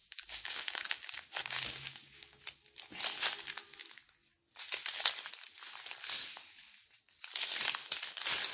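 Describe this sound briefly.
Small clear plastic bags of round diamond-painting drills being handled and turned over, crinkling in several long stretches with short pauses between them.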